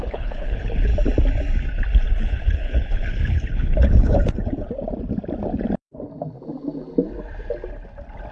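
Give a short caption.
Muffled underwater sound picked up by a camera below the surface: a continuous rushing, gurgling water rumble. It breaks off abruptly several times and starts again.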